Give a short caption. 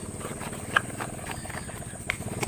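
A stirring stick scraping and knocking in a small plastic tub of thick resin-and-talc putty, giving a few sharp clicks, over a steady low rumble.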